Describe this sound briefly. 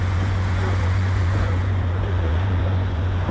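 A boat's engine running with a steady low drone under way, with wind and rushing water over it.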